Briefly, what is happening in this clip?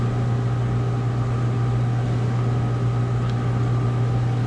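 Steady low hum with a faint even hiss: room tone, with no other sound standing out.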